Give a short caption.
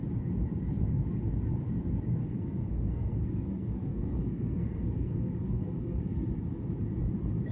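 Steady airliner cabin noise during the descent to land: a deep, even rumble of engines and airflow heard from inside the cabin.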